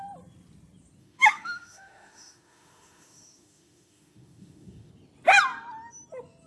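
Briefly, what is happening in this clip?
Dogs barking angrily.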